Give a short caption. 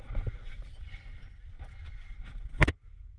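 Crack-climbing noises: scraping and rustling of taped hands, shoes and gear against sandstone.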